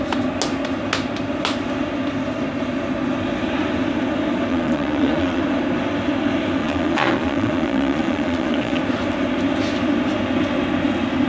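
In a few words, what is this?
deep frying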